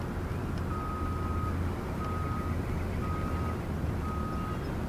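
A vehicle's reversing alarm beeping faintly, about one flat, even beep a second, starting about half a second in, over a low steady hum.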